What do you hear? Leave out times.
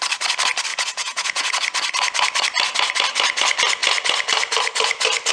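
Flour being sifted through a hand-held sieve, the sieve shaken in quick, even rubbing strokes.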